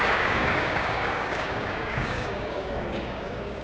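Gymnasium crowd noise, a mix of scattered applause and voices in the stands, fading away steadily after a foul is called.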